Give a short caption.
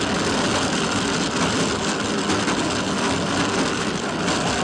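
Small rail motorcar (track speeder) engine running loud and steady as the car travels along the track.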